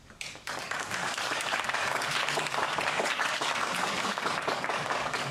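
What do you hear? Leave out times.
Audience applauding.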